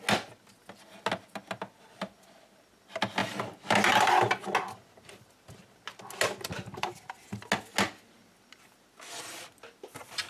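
Hands handling video camera equipment and its cables: scattered sharp plastic clicks and knocks, with a louder stretch of rustling and rattling about three and a half seconds in.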